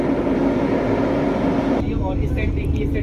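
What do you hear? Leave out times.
Steady hum from a parked passenger train's coaches, their air-conditioning running, with a low steady tone.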